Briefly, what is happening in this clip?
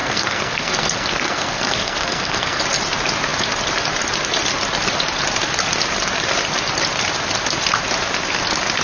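Rain falling into a shallow puddle on grass: a steady patter of drops hitting the water.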